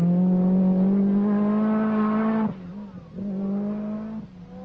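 Lancia Delta S4 Group B rally car's twin-charged 1.8-litre four-cylinder engine running hard at high revs with a steady pitch. The note drops away briefly twice, about two and a half seconds in and again about a second and a half later, then picks up again.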